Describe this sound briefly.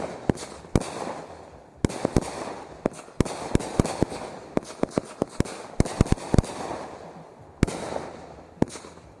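A consumer firework cake firing aerial shots: sharp bangs of launches and bursting shells, each trailing off in a fading rush of noise.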